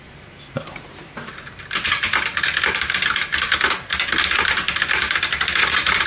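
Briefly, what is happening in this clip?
Fast typing on a Rocat Vulcan mechanical keyboard with red switches: a couple of single key presses.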